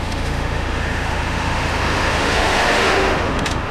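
A car passing on the road, its tyre and engine noise swelling to loudest about three seconds in and then fading, over a steady low rumble.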